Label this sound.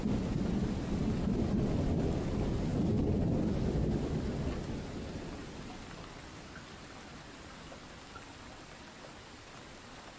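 thunderstorm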